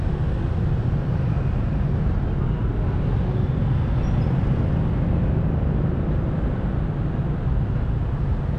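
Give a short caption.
Steady city street traffic, mostly motor scooters running, heard from a vehicle moving along with them.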